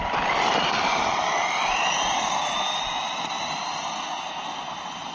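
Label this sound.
RC car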